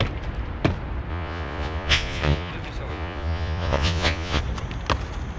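Shoes landing and slapping on concrete as a freerunner jumps and steps: a series of sharp, irregularly spaced impacts over a low steady rumble.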